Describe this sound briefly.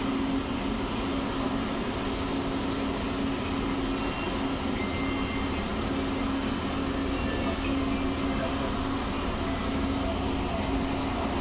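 Pune Metro train heard from inside the coach while running at speed on elevated track: a steady rolling rumble with a steady low hum underneath.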